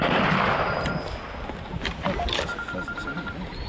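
Shotgun shots: one loud report about a quarter second in that dies away over half a second, then two fainter, sharper cracks around two seconds in, half a second apart.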